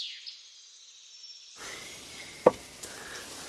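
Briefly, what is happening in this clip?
A small songbird singing a fast, even, high trill that ends in a falling note.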